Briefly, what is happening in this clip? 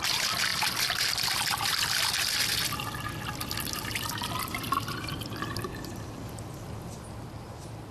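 Water gushing out of the open body of an Irritrol sprinkler control valve, its bonnet and diaphragm removed, as the supply is turned on briefly to flush out rocks and debris.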